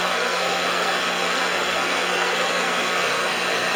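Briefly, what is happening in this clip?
Handheld hair dryer running steadily, a constant rush of blown air over a low motor hum.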